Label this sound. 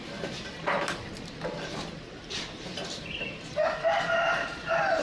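animal call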